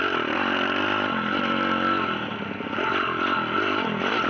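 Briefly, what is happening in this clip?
Pit bike's single-cylinder engine revving up and down repeatedly as it is ridden along a dirt track, with a few louder, noisier surges.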